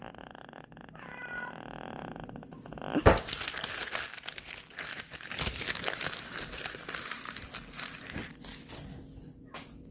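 Sheet of notebook paper being handled and crumpled. A sharp knock comes about three seconds in, followed by about six seconds of continuous crinkling that fades near the end.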